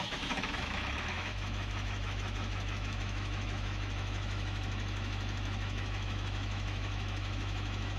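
New 50 kVA diesel generator set starting, its soundproof canopy doors open: the engine catches at once, rises in pitch over about two seconds as it comes up to speed, then runs steadily.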